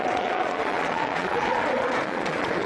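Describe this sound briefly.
Spectators applauding, with crowd voices mixed in.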